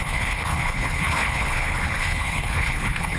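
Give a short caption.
Steady rush of wind and road noise on a camera mounted low on a Subaru WRX STi's front bumper at track speed, with the car's engine faintly rising and falling in pitch underneath as it accelerates and lifts.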